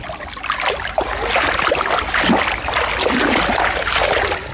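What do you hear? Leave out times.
Shallow muddy water splashing and sloshing as someone wades through it and gropes along the bottom with bare hands.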